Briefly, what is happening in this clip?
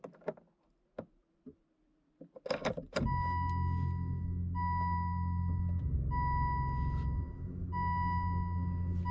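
Aston Martin V8 Vantage dry-sump V8 with the ignition on: a few clicks.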